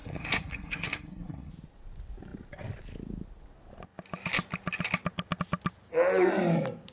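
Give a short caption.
Large wild animal growling and roaring, a big cat such as a lion.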